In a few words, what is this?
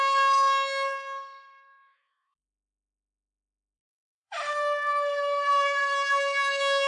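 air horn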